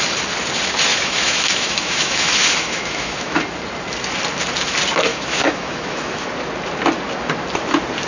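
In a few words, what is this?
straw rustling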